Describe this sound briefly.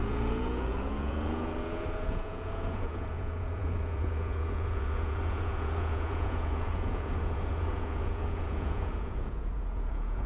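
Motorcycle engine heard from on board, under a steady rumble of wind on the microphone.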